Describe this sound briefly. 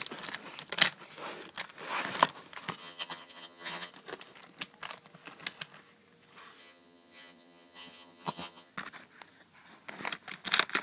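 Plastic parts of a Matchbox Auto Center pop-up playset and a toy car being handled: irregular clicks, knocks, rattles and scraping.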